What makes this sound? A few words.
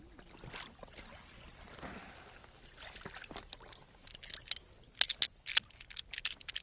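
multi-tool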